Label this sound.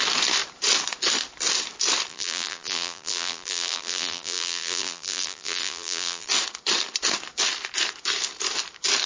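dog kibble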